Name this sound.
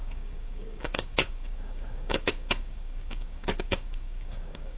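hand file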